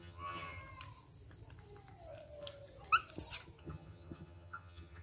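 Baby macaques calling: a short falling coo, then a lower, drawn-out whimper. About three seconds in come two sharp, high-pitched squeals, the loudest sound.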